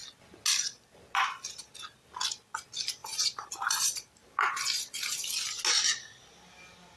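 Metal spoon stirring sambar powder into thick ground coconut paste in a stainless steel bowl. Faint, irregular scrapes and clinks of the spoon against the bowl stop about six seconds in.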